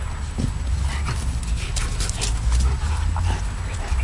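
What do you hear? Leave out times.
German Shepherd puppies play-fighting with an adult German Shepherd on grass.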